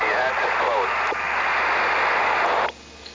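A radio voice transmission buried in heavy static, its sound squeezed into a narrow telephone-like band over a steady low hum. The transmission cuts out abruptly about three seconds in.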